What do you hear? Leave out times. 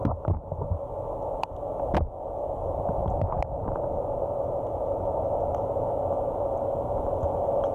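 Steady muffled underwater noise heard through an action camera's waterproof housing.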